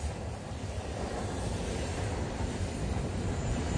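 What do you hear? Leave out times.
Intermodal freight train of double-stack container cars and trailer cars rolling past at close range: a steady rumble and clatter of steel wheels on the rails, with thin high wheel squeals now and then.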